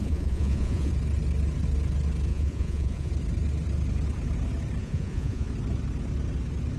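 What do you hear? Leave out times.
Automatic car wash working over a car, heard from inside the cabin: a loud, steady low rumble of brushes and water spray on the body and glass.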